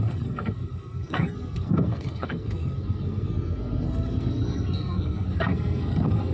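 Steady low rumble of a car in slow traffic in heavy rain, heard from inside the cabin, with a few sharp, irregular knocks.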